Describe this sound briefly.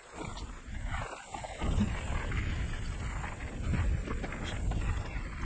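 Wind buffeting the microphone over the rumble and crunch of tyres rolling along a dirt and gravel track, surging and easing unevenly.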